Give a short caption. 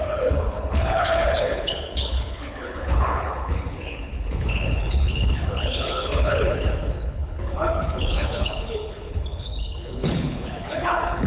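Several players' voices calling out across a gymnasium, mixed with repeated sharp thuds of a volleyball being hit and bouncing on the wooden floor. It all echoes in the large hall.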